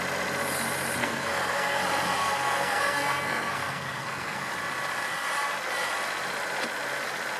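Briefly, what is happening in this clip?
Compact tractor engine running under load as the tractor moves in with its front loader to push over trees.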